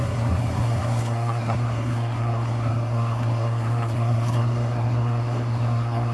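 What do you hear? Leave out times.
A steady low hum over the hiss and bubble of pots boiling on the stove.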